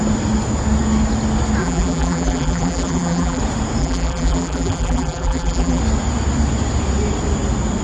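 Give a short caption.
Crickets trilling steadily in a high, even tone, over a low background rumble.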